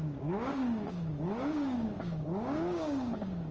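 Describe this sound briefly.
Piaggio Ape three-wheeler race vehicles climbing a hill road under hard throttle, their small engines running loud and high-revving.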